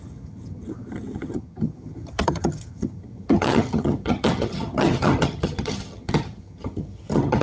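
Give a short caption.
Fish tape and a hooked wire scraping and rubbing against wood as they are worked up through a wall's top plate, in irregular bursts of rasping and knocking.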